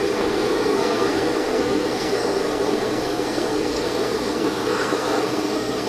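Steady background hum and hiss of a large indoor hall, with no distinct events, and one short sharp click at the very start.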